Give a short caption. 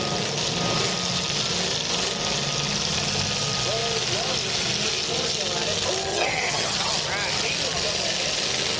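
Demolition derby cars' engines running together in the arena, with a crowd of spectators calling and shouting over them.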